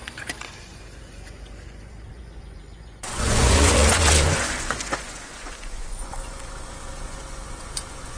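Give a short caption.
A car tyre rolling slowly over plastic and rubber toys and crushing them: sharp plastic cracks and crunches over the car's steady low rumble.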